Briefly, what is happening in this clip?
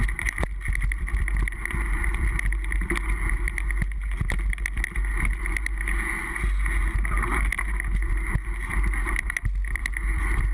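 Mountain bike rolling fast over a rough dirt trail, heard through a body-mounted action camera: a heavy steady rumble of wind and tyre noise with constant clicks and knocks as the bike and camera jolt over bumps.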